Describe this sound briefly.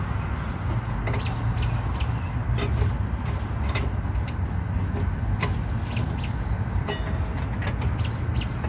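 Light metal clicks and taps at irregular moments as a bolt, washers and a wrench are handled at a car's lower shock-absorber mount, over a steady low rumble.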